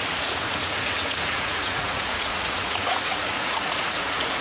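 Steady rain falling, an even hiss with the odd close drop ticking through it.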